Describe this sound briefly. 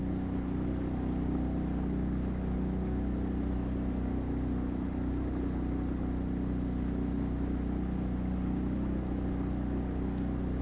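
A boat's engine running steadily under way, a constant hum whose pitch and loudness don't change.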